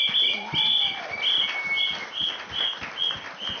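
A run of short, high-pitched chirping notes, about three a second, two pitches together at first and then one, fading towards the end.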